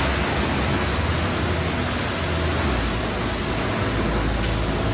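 High-pressure water spray hitting a truck's body at a truck wash, a steady loud hiss.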